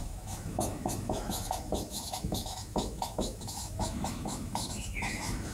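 Marker pen writing on a whiteboard: a faint run of short strokes and scratches as a word is written, with a brief squeak near the end.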